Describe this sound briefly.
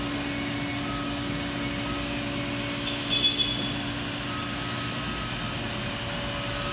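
Industrial machine in a plastics trimming cell, most likely a CNC router spindle.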